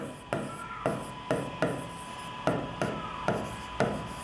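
A pen writing a word on a board: about ten sharp taps, roughly two a second, each followed by a short scrape as the tip strokes across the surface. A faint steady high tone runs underneath.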